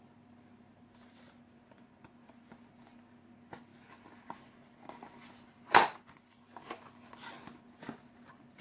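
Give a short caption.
Cardboard packaging and paper being handled and opened by hand: scattered taps, clicks and rustles.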